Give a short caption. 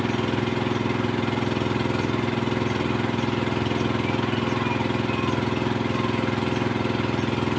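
An engine running steadily at a constant idle-like speed: a continuous, even low hum.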